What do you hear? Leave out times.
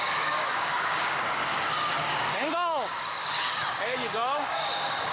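Indoor volleyball rally in a large hall: the ball being played and shoes squeaking on the court, with a few short gliding squeals or calls.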